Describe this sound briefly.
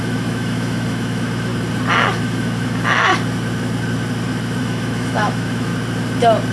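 Steady low background hum, like a fan or air conditioner running.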